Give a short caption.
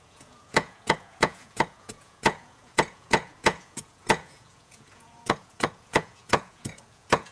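Cleaver chopping a fresh root on a thick wooden chopping board.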